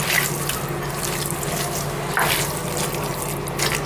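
A hand squeezing and kneading moist minced chicken filling in a bowl: soft, wet squishing with a couple of short sharper squelches.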